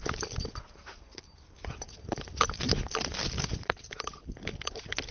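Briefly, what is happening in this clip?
A dog running over dry grass and mud with a camera strapped to its chest: its paws thud in an uneven rhythm and dry grass rustles against the camera, close to the microphone.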